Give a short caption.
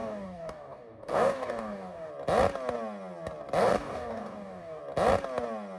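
Home-built Kawasaki S1 550 two-stroke four-cylinder engine, on open carburettors and open header pipes, running loud on a test run.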